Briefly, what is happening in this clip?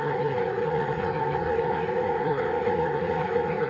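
Powered parachute's engine and pusher propeller running at a steady cruise setting in flight: a loud, continuous drone that holds one pitch, heard close from the airframe.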